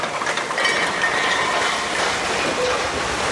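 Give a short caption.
Excavation pit wall giving way: scattered cracks and knocks of falling debris.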